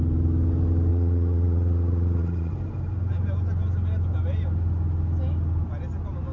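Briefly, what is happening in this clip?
Subaru WRX's turbocharged flat-four engine heard from inside the cabin while driving.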